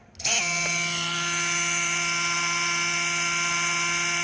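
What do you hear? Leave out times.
Brushless drone motor on a Spedix GS30 ESC running BLHeli_32.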